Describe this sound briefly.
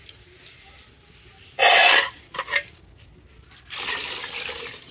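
Water poured from a steel tumbler into a large aluminium pot of curry base, splashing in several pours.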